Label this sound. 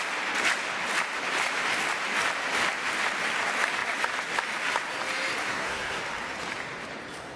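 crowd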